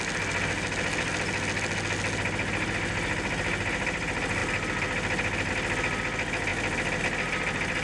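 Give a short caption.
Tractor engine running steadily, its tone shifting a few times.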